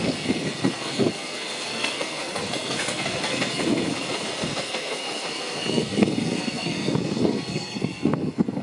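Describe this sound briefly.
Container freight train hauled by an EF65 electric locomotive passing close by.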